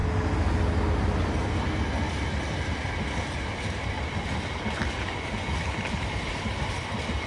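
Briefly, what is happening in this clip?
Long freight train passing close by.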